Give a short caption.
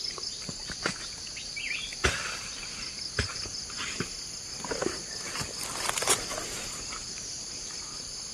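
Steady high-pitched insect chorus with a pulsing trill, with scattered crackles and clicks of dry leaves and grass being pushed aside by hand.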